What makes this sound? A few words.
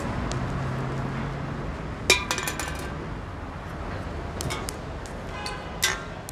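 street ambience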